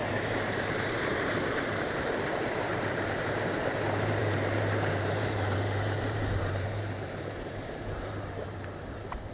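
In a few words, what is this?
waterfall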